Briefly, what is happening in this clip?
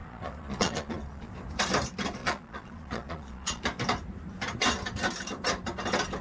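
Webbing strap and metal hardware at a flatbed trailer's strap winch being handled, clinking and rattling in short irregular clicks.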